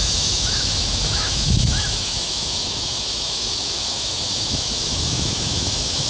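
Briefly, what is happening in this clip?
Outdoor garden ambience: a steady high-pitched insect chorus, with low rumbles of wind or handling on the microphone.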